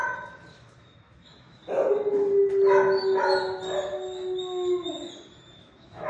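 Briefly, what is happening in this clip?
A dog howling in about five bouts, each starting with short barks and yips and ending in a long, steady howl that drops in pitch as it trails off.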